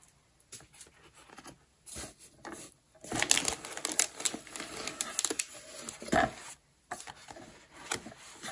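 Clear plastic wrapping crinkling and rustling as a keyboard wrapped in it is handled in its cardboard box, starting about three seconds in, with one sharp knock a little past the middle.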